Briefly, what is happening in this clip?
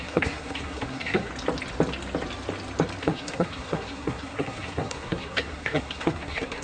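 An egg frying in hot oil in a small nonstick frying pan: a steady sizzle with frequent crackling pops from the spitting oil.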